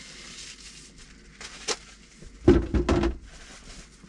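A plastic rubbish bag rustling as it is pulled out and shaken open, with a sharp click and then a short run of dull thumps a little over halfway through.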